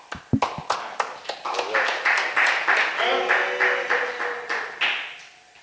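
A small group applauding: a few separate claps at first, then steadier clapping with voices calling out over it, fading away near the end.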